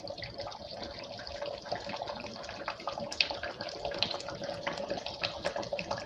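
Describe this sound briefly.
Atama soup bubbling in a large aluminium pot on the stove, a steady crackling simmer.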